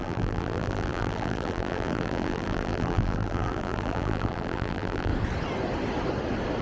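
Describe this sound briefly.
Ocean surf washing up on the beach, with wind buffeting the microphone and giving a steady low rumble.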